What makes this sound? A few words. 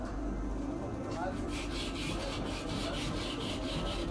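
rasping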